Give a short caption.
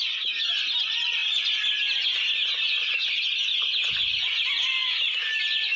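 A flock of young chickens peeping continuously in a dense, high-pitched chorus, with a few lower, arched calls standing out now and then.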